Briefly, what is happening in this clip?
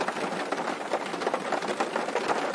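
Rain falling on a corrugated tin roof: a dense, steady patter of countless drops.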